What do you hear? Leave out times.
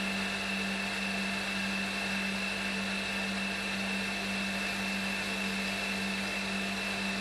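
CNC milling machine spindle running at a steady speed, a constant hum with a high whine, as an end mill cuts flats on a metal headphone jack plug.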